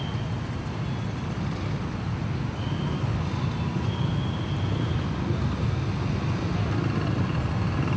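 Steady low rumble of city street traffic, with a few faint, brief high tones over it.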